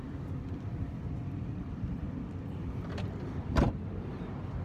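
Steady low outdoor background rumble, then about four seconds in a single sharp thud as the 2017 Toyota 4Runner's rear liftgate is shut.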